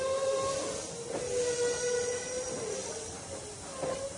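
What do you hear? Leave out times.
Steam-hauled passenger train under way behind Norfolk & Western #475: steady hiss with wheels clicking over rail joints, and a wavering whine with overtones that runs on and off throughout.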